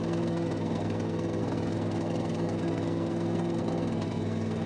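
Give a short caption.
Sauber-Mercedes C11's M119 5.0-litre twin-turbo V8 idling steadily with a slight waver.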